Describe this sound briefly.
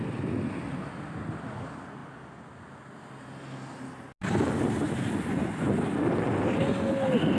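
Diesel buses and trucks passing close by, engine sound swelling and fading with each pass, with wind on the microphone.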